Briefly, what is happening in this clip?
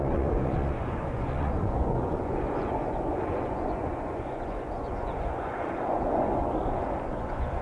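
Six Kawasaki T-4 twin-turbofan jets flying past in formation.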